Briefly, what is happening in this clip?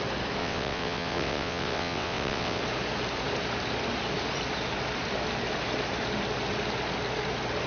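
Shallow rocky creek rushing steadily over stones, with a faint steady hum underneath.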